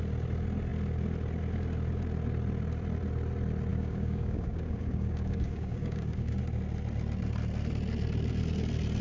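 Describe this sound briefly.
A boat's outboard motor running steadily under way, a low engine drone that holds level throughout.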